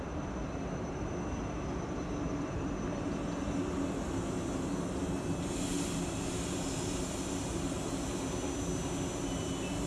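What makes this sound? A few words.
electric train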